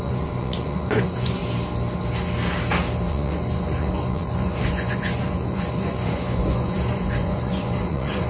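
A steady low hum, with faint soft rubbing sounds from hands massaging foam cleanser over wet facial skin.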